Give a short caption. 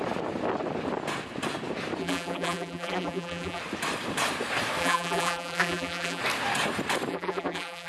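Open-top freight wagons of a long freight train rolling past, their wheels making a steady rumble on the rails with many quick clicks.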